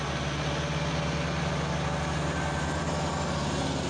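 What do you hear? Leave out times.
Diesel engines of farm tractors, a Kubota among them, running steadily under load while plowing a flooded rice paddy.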